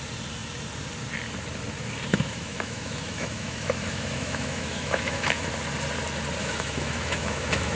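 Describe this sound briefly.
Jeep Wagoneer SUV crawling over loose rocks, its engine running at low revs, with scattered clicks and knocks from stones under the tyres.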